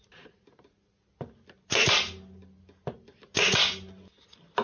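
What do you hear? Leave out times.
Irwin Quick-Grip bar clamps being taken off a wooden block and set down on a wooden workbench.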